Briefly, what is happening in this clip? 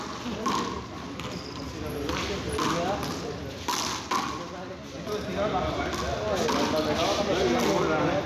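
Handball rally in a walled court.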